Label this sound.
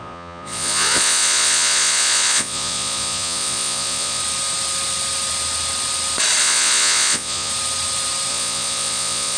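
plasma cutter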